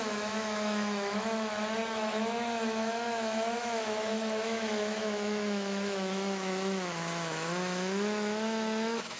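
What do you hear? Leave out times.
Minneapolis-Moline pulling tractor's turbocharged engine running at full power, dragging the weight-transfer sled down the track.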